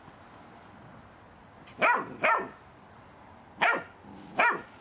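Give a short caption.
Puppy barking at a squeaky toy ball, seven short barks in three groups.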